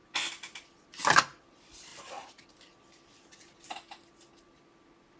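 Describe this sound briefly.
Short, separate rustles and clicks of a trading-card pack being opened and the cards handled.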